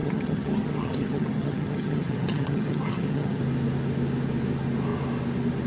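A steady low mechanical hum with a constant low tone that grows stronger about two seconds in, with a few faint clicks of a plastic capsule and slime cup being handled.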